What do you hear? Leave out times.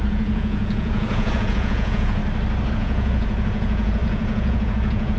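Semi truck's diesel engine running steadily at idle, a constant low drone.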